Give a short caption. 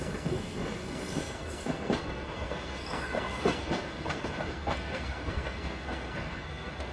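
A moving train, with a continuous rumble and the clatter of its wheels over the rails.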